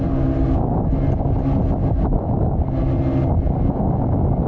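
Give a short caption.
Passenger motorboat's engine running steadily at speed, with water rushing and splashing along the hull.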